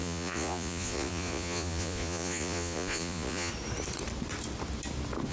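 Close-miked mouth sounds of a person chewing a doner wrap: faint, scattered wet clicks and smacks, ending with a sip from a drink can.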